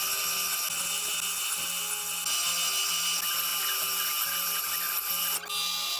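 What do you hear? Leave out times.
Electric drill running with a steady high whine while drilling holes in mild steel angle.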